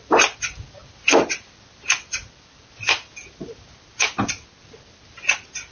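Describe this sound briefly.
Kitchen scissors snipping through raw marinated chicken breast.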